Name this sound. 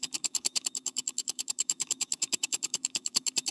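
keyboard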